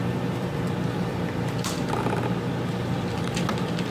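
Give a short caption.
Hands working cord into a girth hitch with an extra turn around a line main: scattered faint clicks and rustles of cord handling.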